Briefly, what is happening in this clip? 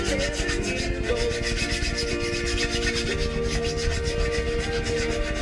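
Metal yacht steering pedestal being rubbed down by hand with a flat abrasive block: rapid, even back-and-forth rasping strokes.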